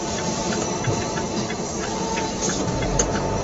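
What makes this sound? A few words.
turn signal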